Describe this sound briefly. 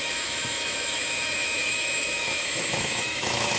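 Small electric hand mixer running steadily at one speed, its beaters whipping an egg into creamed butter in a stainless steel bowl.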